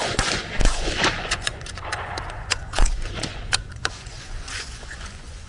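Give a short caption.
.22LR rifle shots at uneven intervals.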